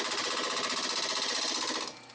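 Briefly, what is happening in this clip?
A turning tool cuts into a spinning epoxy-resin and cassette-tape blank on a wood lathe, making a rapid, loud rattling chatter.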